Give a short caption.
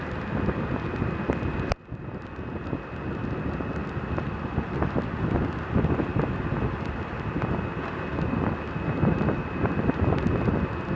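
Wind buffeting the microphone of a camera riding along a highway, over engine and road noise.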